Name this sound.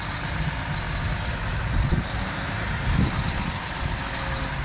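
backup alarm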